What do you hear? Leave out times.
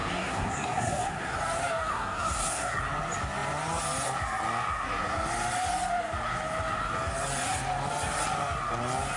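Two drift cars sliding in tandem, their engines revving up and down over and over while the tyres squeal.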